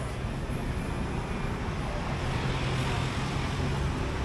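Steady, low engine rumble of road traffic over general street noise, with a low hum that grows a little stronger past the middle.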